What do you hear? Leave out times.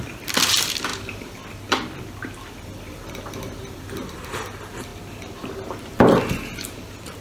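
Eating by hand at a table: chewing, and scattered clicks and rustles of food handled on paper and against dishes, with a few sharper knocks.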